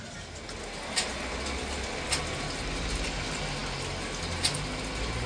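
Steady rain falling, with a few sharp drips tapping close by and a low rumble underneath.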